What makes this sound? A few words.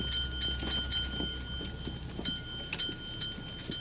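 service bell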